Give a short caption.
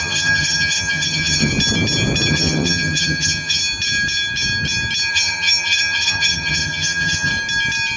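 Westinghouse Hybrid level-crossing bell starts suddenly and rings rapidly and continuously, a fast stream of strikes with several steady ringing tones.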